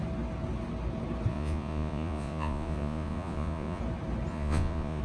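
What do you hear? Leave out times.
Steady low background rumble with a faint steady hum, broken by a few small clicks.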